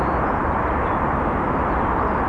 berlin, tempelhofer feld: rollweg - the city, the country & me: taxiway
birds, sound of freeway a 100
8 May 2010, 16:47